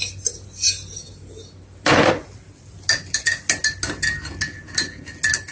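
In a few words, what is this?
spoon in glass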